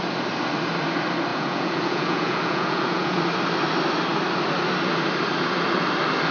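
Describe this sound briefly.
Jet engines of an Airbus A320-214 (CFM56-5B turbofans) running as the airliner moves close past: a steady rushing engine noise that grows slightly louder.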